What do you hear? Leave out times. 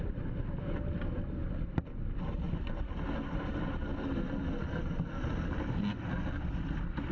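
Wind buffeting the microphone over the steady rush and splash of a Hobie Tiger Formula 18 catamaran's hulls driving through chop at speed.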